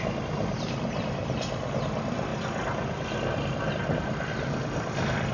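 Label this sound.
engine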